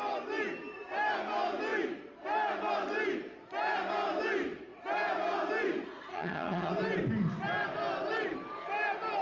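Concert crowd chanting in unison: a short shout from many voices together, repeated about eight times at roughly one a second.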